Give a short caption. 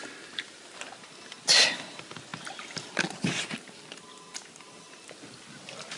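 Hands working wet mortar under water in a plastic tub: quiet, irregular small splashes and squelches.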